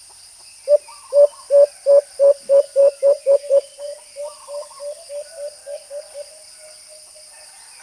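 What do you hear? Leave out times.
Recorded call of the white-eared brown dove played through a small Bluetooth speaker as a hunting lure.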